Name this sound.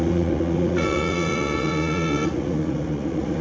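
mining excavator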